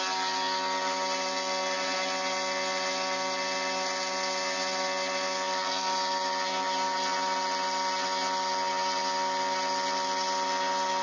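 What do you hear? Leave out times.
Homemade high-frequency milling spindle on a CNC machine running and cutting 7075 aluminium: a steady whine of several tones over cutting hiss.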